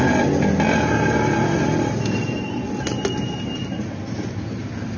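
A motor vehicle engine running steadily, loud at first and slowly fading, with a couple of sharp clicks about three seconds in.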